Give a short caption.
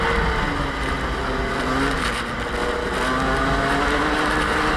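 Two-stroke Rotax kart engine heard onboard.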